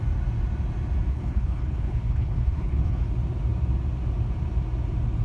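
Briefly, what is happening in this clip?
Engine and road noise heard from inside a moving car's cabin.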